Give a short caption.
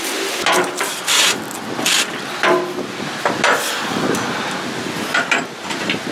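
A steel hand tool knocking and scraping against a rusty sheet-metal cab panel, about nine sharp clanks at uneven intervals.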